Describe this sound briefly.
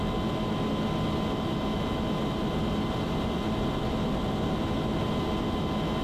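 Mercury Racing 450R supercharged V8 outboard running at wide-open throttle as the bass boat accelerates toward top speed, about 75 to 109 mph at 4,700 to 6,300 rpm.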